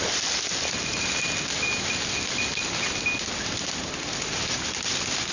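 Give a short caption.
Dry grass and scrub rustling, with scattered sharp crackles and twig snaps.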